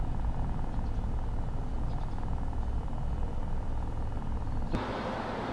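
Low, muffled vehicle engine rumble, cut off abruptly about four and a half seconds in.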